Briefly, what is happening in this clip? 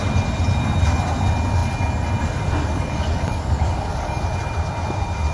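Freight train tank cars rolling past on the rails: a steady low rumble of wheels on track.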